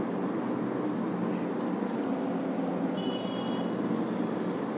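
Steady rushing room noise with no rhythm, and a brief high squeak about three seconds in.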